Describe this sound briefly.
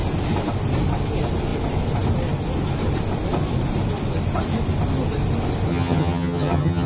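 Moving train: a loud, steady rumble of wheels and running gear, with a few faint clicks.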